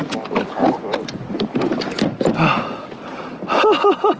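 Irregular clicks and knocks of a freshly landed snapper flapping and being handled in a kayak, then a quick string of four or five short voiced sounds, like a laugh, near the end.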